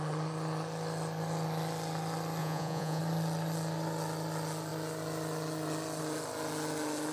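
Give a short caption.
Competition pulling tractor's engine running hard and steady under load as it drags the weight sled, a loud, unbroken drone that holds nearly one pitch.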